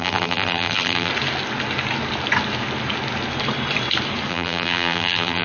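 Fish gravy boiling in a kadai, a steady bubbling hiss, with a few short clicks as pieces of fish are slipped in by hand.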